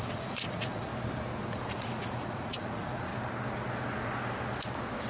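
A steady low hum with a few sharp clicks, the loudest about four and a half seconds in.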